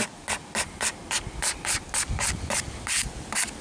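Quick, evenly repeated rubbing strokes, about three a second, smoothing a decal down onto car window glass to press out air bubbles.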